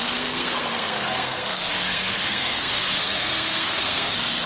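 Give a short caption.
Demolition derby pickup trucks' engines revving and running hard together in a loud, steady din.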